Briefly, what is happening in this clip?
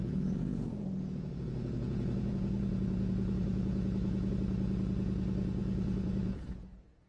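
Cold start of a 2015 Mercedes-Benz G 63 AMG's 5.5-litre biturbo V8.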